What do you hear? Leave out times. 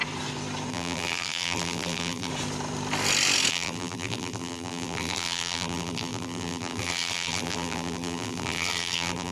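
Electric motor running steadily with a low hum.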